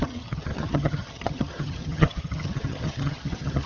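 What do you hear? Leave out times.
Mountain bike rolling down a bumpy dirt trail covered in dry leaves: a dense run of irregular knocks and rattles from the bike over the bumps, with the tyres rolling over the leaves.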